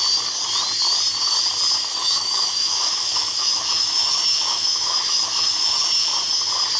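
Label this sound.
dental drill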